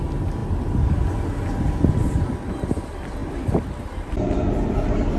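Wind buffeting a phone microphone on an open ship deck, a low rumbling noise with a few soft knocks. About two-thirds of the way through, a steady hum of several tones sets in.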